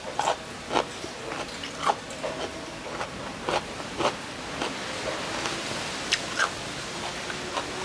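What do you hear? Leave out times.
Close-miked eating: a metal spoon and fork clink and scrape on a ceramic plate, with crisp bites into raw cucumber and chewing.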